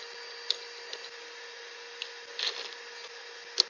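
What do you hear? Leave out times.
Kitchen food-prep sounds: a utensil scraping and cutting.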